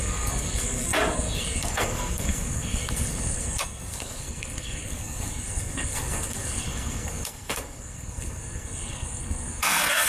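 Sharp clicks from a motorcycle's ignition key and switches as the ignition is switched on, over a steady low rumble of handling noise. The loudest click comes about a second in. A loud, harsh burst of noise starts near the end.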